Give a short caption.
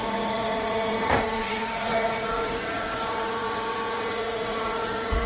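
Electrolux Well S7 cordless window vacuum running with a steady whine.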